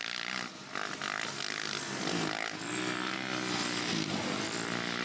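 Racing quad ATV engines revving, the pitch rising and falling as the quads accelerate and pass around the track, over a steady noisy rush.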